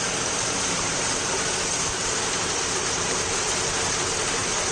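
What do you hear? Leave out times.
John Deere 5405 CRDI tractor engine running steadily under load, driving a Shaktiman Tusker rotary tiller that chops banana stalks; it runs freely, without strain.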